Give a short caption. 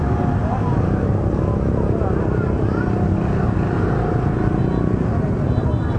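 Motorbike engines idling in a waiting crowd: a steady low rumble under many voices chattering at once.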